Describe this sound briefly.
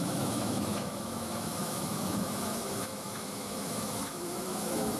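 Steady steam hiss from Urie S15 steam locomotive No 506 standing at the platform.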